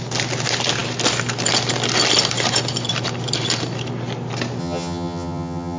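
Clear plastic zip-lock bag crinkling as carbon-fibre frame parts are pulled out of it by hand, with light clicks and clinks of the parts and the bag of small fasteners. The handling dies down about four seconds in.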